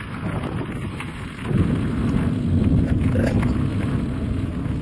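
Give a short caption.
Wind buffeting the microphone of a bike-mounted camera, mixed with the rumble of bicycle tyres rolling over a gravel path.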